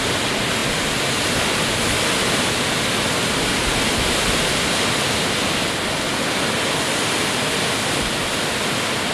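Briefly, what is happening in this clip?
Big storm waves on Lake Superior breaking and washing on the shore, a loud, unbroken wash of surf noise.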